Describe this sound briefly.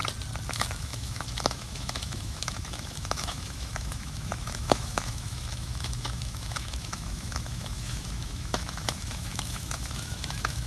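Small open wood fire crackling, with irregular sharp pops, as fish roast over its embers; a low steady rumble underneath.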